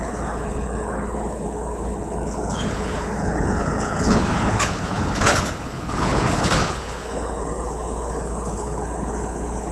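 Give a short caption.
Interior of a KTM-5 tram car standing still, with the steady hum of its onboard electrical equipment.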